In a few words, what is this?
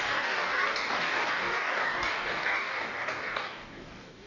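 applause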